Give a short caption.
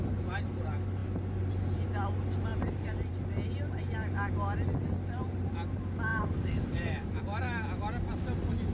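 Steady low drone of a Mercedes-Benz 1218 truck's diesel engine heard from inside the cab at steady cruising speed, with road and tyre noise.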